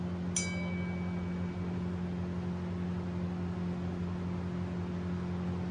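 A steady low mechanical hum throughout, with one sharp metallic clink about half a second in that rings on briefly, as a utensil or oil container strikes the steel cooking pan.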